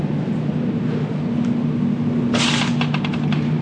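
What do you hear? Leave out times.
Steady low hum of supermarket refrigeration.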